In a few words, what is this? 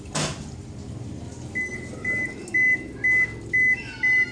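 washing machine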